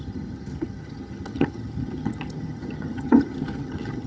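Footsteps on a dirt and grass path: scattered soft steps with one sharper knock about three seconds in.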